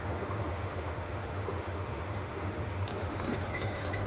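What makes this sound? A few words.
brook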